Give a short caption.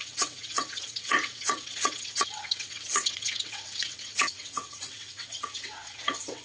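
Pieces of fish sizzling in hot oil in a wok.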